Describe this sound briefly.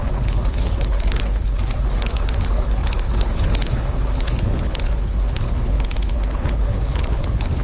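Wind buffeting the action camera's microphone as a mountain bike descends a rough dirt track at speed, with a steady heavy rumble and the tyres and bike crackling and rattling over the bumps.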